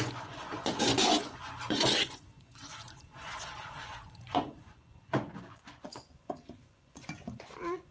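Metal spatula scraping and stirring diced potato-and-carrot filling around a wok in repeated strokes, as the filling is stir-fried until it is dry, with a couple of sharp clinks about halfway through.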